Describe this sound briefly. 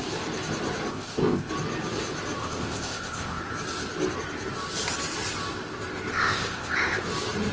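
Coloured pencil scratching faintly on paper in continuous shading strokes.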